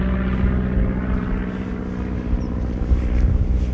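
Steady, low droning engine hum from a distant motor, with a low rumble of wind on the microphone beneath it.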